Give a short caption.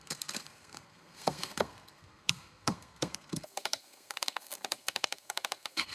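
Dead branches being cut off a leaning dead tree.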